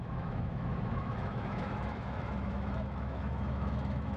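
Diesel-electric locomotive with a 2400 hp American-built engine idling at the head of a passenger train: a steady, loud, low engine hum with no change in pitch.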